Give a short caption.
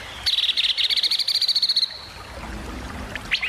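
A small songbird sings sharp, rapid 'tembakan' phrases: bursts of quick, clipped notes that sweep down and up, broken by short pauses.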